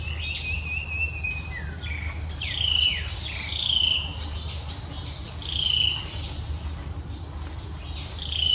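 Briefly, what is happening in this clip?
Wild insect and bird ambience.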